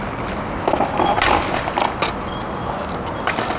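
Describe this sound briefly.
Skateboard sounds on stone and concrete: scattered clicks and taps.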